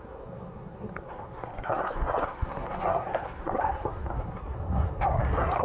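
Irregular water splashing close by as a hooked largemouth bass thrashes at the surface while it is reeled in to the bank, starting about one and a half seconds in and growing louder.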